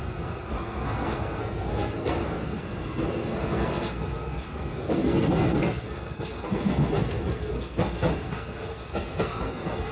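E233 series electric train running along the track, heard from inside the front car: a steady low rumble with wheels clicking over rail joints, louder for a stretch about halfway through.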